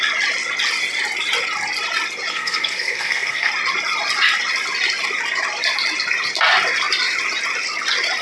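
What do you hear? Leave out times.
Thick cream sauce simmering in an electric skillet, a steady bubbling hiss with small pops as a spoon works through it. A few sharp knocks stand out.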